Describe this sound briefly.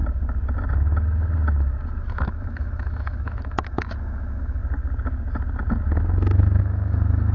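Riding a motor scooter: a small engine runs under a heavy low wind rumble on the microphone that swells and eases with speed, with occasional short rattles.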